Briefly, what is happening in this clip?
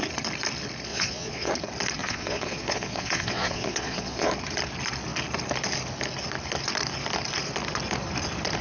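Two motorized toy weasel balls rolling and tumbling in a plastic laundry basket: irregular plastic clattering and knocking as the balls bump into each other and the basket walls, over a faint steady high whine from their motors.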